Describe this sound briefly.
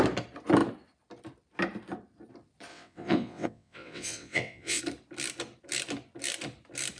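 Metal parts of a wiper transmission linkage clicking and knocking as they are handled and worked with a hand tool, a bolt being turned into its threads.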